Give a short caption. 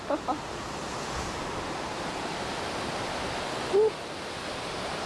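Steady rushing of a rocky rainforest stream below a suspension footbridge. A few short pitched calls or squeaks break through it.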